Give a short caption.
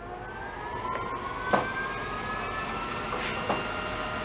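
MIG welder laying four short tack welds on a thin motorcycle exhaust pipe patch: each tack is a brief burst of arc crackle. Between the tacks a steady hum runs, rising in pitch and settling after the first tack.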